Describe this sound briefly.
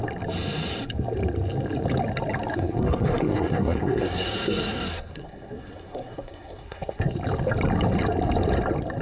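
Scuba diver's regulator breathing underwater.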